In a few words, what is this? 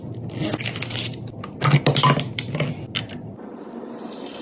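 pouring liquid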